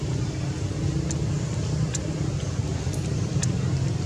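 Steady low engine rumble, like nearby motor traffic, with a few faint high ticks scattered through it.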